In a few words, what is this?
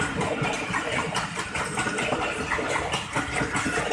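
passing train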